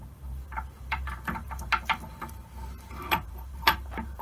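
Metal clicks and clinks from the steel shaft and bevel gears of a Holbrook lathe's feed reverse gear assembly as the shaft is worked into place by hand: an irregular string of small clicks, the loudest two near the end, with a short metallic ring.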